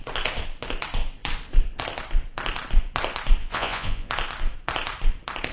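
Tap shoes dancing riffles with a heel drop, repeated in a steady rhythm: quick clusters of sharp taps, each riffle a riff and spank back of three sounds followed by a dropped heel.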